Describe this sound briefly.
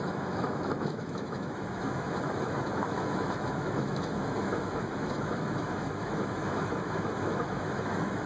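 Steady road noise heard inside the cabin of a 1978 Ford Fairmont station wagon driving on a gravel road: tyres rolling over gravel, with the engine running underneath.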